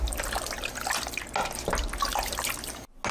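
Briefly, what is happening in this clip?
Wooden spoon stirring chunks of raw lamb in wet spice mix in a stainless steel pot: irregular wet squelches and knocks against the pot.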